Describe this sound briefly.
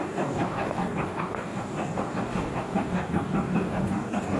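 Steam-hauled train running past.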